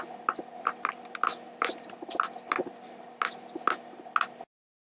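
Irregular run of sharp computer mouse clicks, about four a second, over a faint steady hum, cutting off to dead silence near the end.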